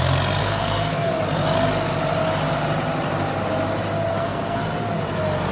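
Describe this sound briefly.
Diesel farm tractor engine working under load in mud.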